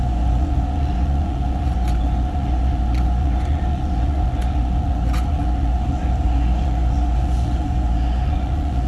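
A steady low machine hum with a constant mid-pitched tone, and a few faint light clicks of metal tweezers handling the soap and dried flowers.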